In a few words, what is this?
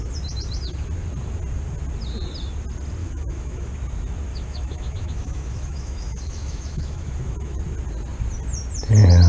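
birds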